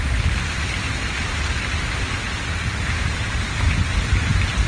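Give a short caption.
Water fountain splashing steadily: a continuous hiss and patter of falling water, with a low rumble underneath.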